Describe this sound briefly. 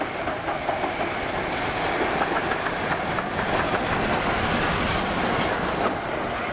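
Train passing on the main line.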